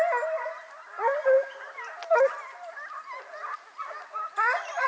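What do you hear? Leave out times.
A pack of hare-hunting scent hounds giving tongue in full cry on a hare's trail: many overlapping yelps and howls from several dogs.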